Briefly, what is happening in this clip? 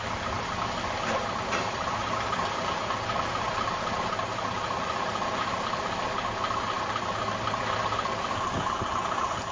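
Diesel engines of JR Shikoku KiHa 58/65 series railcars idling at a standstill, a loud steady running.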